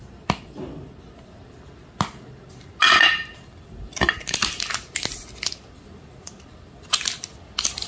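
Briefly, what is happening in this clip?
A red KitKat wrapper being torn open and crinkled by hand, in three bouts of rustling and tearing.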